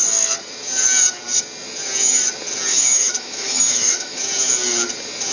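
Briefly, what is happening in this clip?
Dental milling machine's 1 mm roughing bur, turning at about 8,000–10,000 rpm, cutting the wall of a cast metal coping in small passes.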